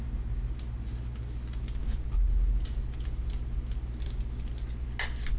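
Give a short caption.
A trading card being slid into a rigid clear plastic top loader: a few light plastic clicks and scrapes.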